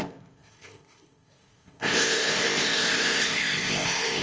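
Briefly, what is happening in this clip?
Corded electric drill with a step bit boring into the sheet-steel frame of a barbecue grill.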